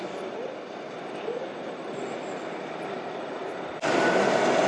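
Steady mechanical rumble and hum of radio-controlled model trucks running on an indoor course, with hall ambience. About three-quarters of the way through it jumps abruptly louder, and a steady drone comes in.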